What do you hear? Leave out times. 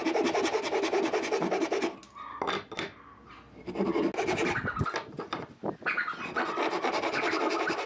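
Handsaw cutting through a stack of small wooden blocks.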